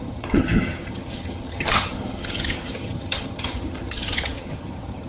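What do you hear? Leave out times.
A torque wrench ratcheting in short spells of rapid clicks, with sharp single metallic clicks between them, as cylinder head nuts are tightened in a first pass to 60 foot-pounds.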